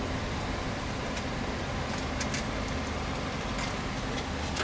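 Bottle vending machine working through a selection to deliver the bottle: a steady low mechanical hum with a few faint clicks, more of them near the end.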